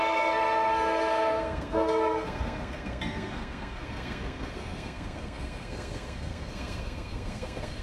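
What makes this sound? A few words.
freight train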